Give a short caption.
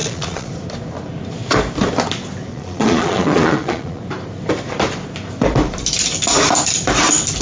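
Foil-wrapped trading-card packs rustling and crinkling as they are pulled out of a cardboard hobby box, with scattered taps and knocks of handling.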